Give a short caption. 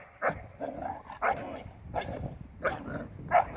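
Young dog yapping.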